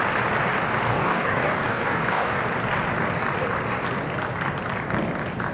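Arena audience applauding, the clapping slowly fading.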